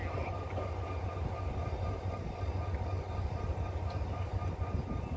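O-train diesel railcar pulling away from the station, its engine and running gear a steady low rumble.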